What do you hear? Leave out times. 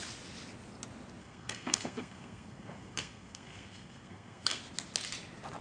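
A red pen writing Chinese characters on a small paper notepad: a string of faint, short scratches and ticks as each stroke is made.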